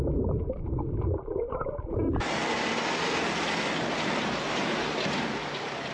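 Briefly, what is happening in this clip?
Underwater sound through an action camera's housing.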